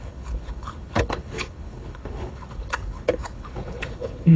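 Close-up chewing of walnut shrimp: scattered wet mouth clicks and smacks, a few sharper ones between about one and three and a half seconds in. Near the end a hummed "mm" of approval begins.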